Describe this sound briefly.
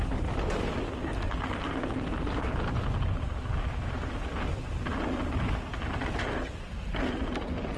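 Mountain bike descending a loose gravel and dirt trail at speed: heavy wind rumble on the microphone over the constant crunch and rattle of tyres on stones and the bike clattering over bumps.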